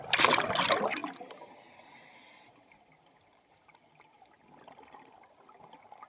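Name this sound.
underwater bubbles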